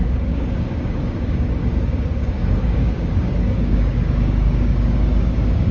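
Semi-truck's diesel engine idling: a steady low rumble with a faint hum, unchanging throughout.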